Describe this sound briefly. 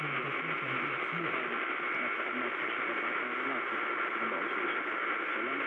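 Distant AM broadcast station received at night on a portable radio: a faint, fading voice buried in heavy static.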